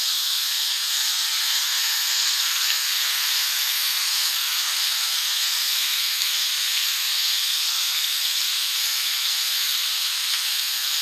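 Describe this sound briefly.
A dense, steady high-pitched hiss of a cicada chorus in summer trees, unbroken throughout.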